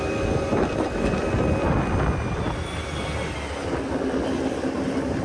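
A motor scooter riding along a road, its small engine running under wind rushing over the microphone.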